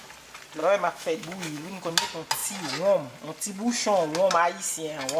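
A metal spoon stirring and scraping chunks of goat meat in a large aluminium pot, with a few sharp scrapes against the pot. From about half a second in, a woman's voice is heard over the stirring, louder than it.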